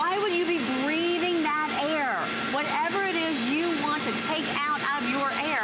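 Continuous talking over a steady hum from a vacuum cleaner running with its brush nozzle against an air purifier's filter, cleaning out the trapped dust.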